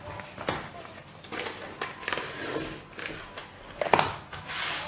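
Fingers rubbing masking tape down along the edge of a sheet of cotton watercolour paper, with soft rustles as the paper is handled and a few light clicks, the sharpest about three-quarters of the way through.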